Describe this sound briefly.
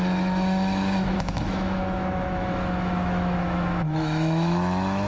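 Audi S3 8Y's turbocharged 2.0-litre four-cylinder accelerating hard through a catless downpipe and a stock muffler with no resonator. The exhaust note climbs in pitch and drops back again and again as it runs up through the gears.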